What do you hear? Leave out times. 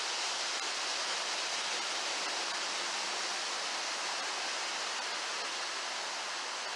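Shallow stream running over rocks.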